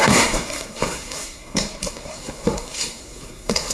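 Handling knocks and clicks from a plastic infant car seat and its base: one loud knock just after the start, then a few fainter clicks spaced about a second apart.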